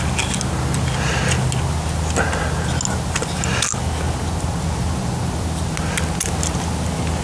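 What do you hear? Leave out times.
Small metal screw-top match case being handled, its threaded cap twisted on and off: a scatter of light metallic clicks and ticks.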